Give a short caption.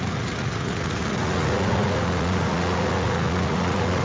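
Several small walk-behind lawn mower engines running together at a steady speed, a chorus of overlapping engine notes.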